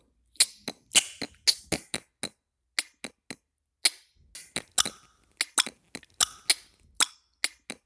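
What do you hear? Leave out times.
Beatboxing: a dense stream of sharp mouth clicks and pops in an uneven rhythm.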